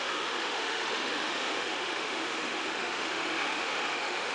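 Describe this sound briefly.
Container flat wagons of a long freight train rolling past.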